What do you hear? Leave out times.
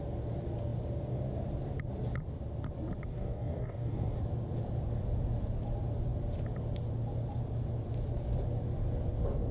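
A steady low engine rumble that grows slightly louder, with a few short clicks.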